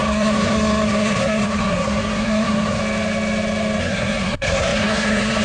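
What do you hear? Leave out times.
5-inch FPV quadcopter's brushless motors and propellers whining steadily in flight, the pitch stepping up and down a little with throttle.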